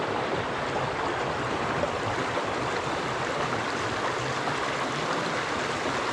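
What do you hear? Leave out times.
Steady rushing of a stream over rocks.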